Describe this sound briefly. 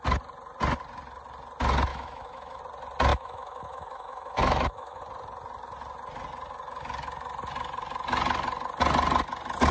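Deutz F4L912 air-cooled four-cylinder diesel engine being turned over on its starter with a compression gauge fitted to a cylinder.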